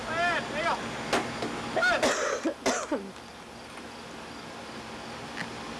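A baby's high-pitched squeals and babbling: a few short rising-and-falling calls, then a louder burst about two seconds in, with a couple of sharp clicks, before it goes quieter for the second half.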